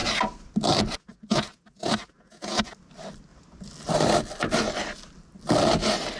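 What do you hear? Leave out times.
Kitchen knife cutting an onion on a cutting board.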